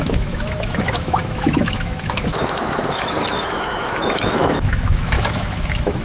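Water trickling and lapping around a floating bamboo fishing raft, with small clicks and knocks from handling fishing gear. A soft rushing noise rises for about two seconds midway.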